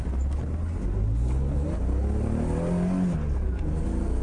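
A 2001 BMW 330Ci's 3.0-litre straight-six, breathing through new long-tube headers and a stainless exhaust into a Magnaflow muffler, heard from inside the cabin while accelerating hard. The revs climb for a couple of seconds, dip about three and a half seconds in, then climb again.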